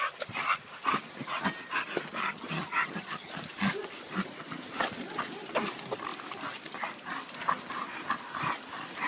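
Two bully-breed dogs straining on their leashes, making short, irregular breathing and huffing sounds several times a second, with sharp clicks scattered through.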